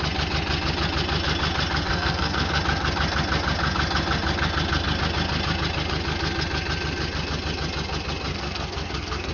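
Pasquali 425 compact tractor's 30 hp engine idling steadily with an even, rapid beat, easing a little quieter near the end.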